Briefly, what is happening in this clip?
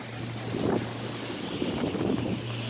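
Small passenger boat's engine running with a steady hum while wind buffets the microphone in frequent gusts and water rushes past the hull.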